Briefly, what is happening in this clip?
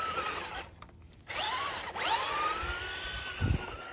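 Small electric RC truck's motor whining as it spins its wheels through snow, the pitch wavering with the throttle.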